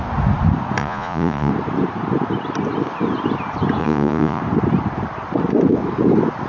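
Wind buffeting the camera microphone in uneven low gusts that grow stronger in the second half, with a few faint high chirps about two and a half seconds in.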